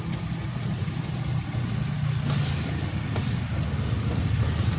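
A motor vehicle's engine running at low revs nearby, a steady low rumble, with a light metal clink right at the start as an aluminium lid is set on the cake pan.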